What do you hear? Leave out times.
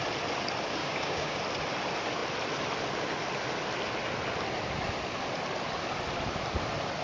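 Shallow creek rushing over and between rocks and spilling down a small cascade, a steady rush of water.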